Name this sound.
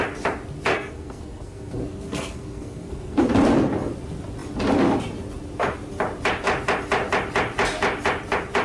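knife chopping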